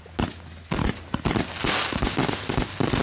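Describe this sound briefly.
Aerial fireworks shells bursting in a finale barrage.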